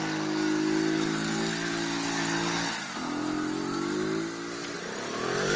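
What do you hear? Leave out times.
Minibike engine revving as the bike pulls away and rides off, its pitch climbing and dropping again and again with the throttle.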